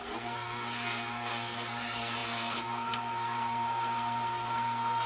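Bench-mounted grinder motor with a sanding disc starting up and running with a steady hum and high whine. About half a second in, a cast aluminium part is pressed against the disc for a couple of seconds of rasping grinding, and again near the end.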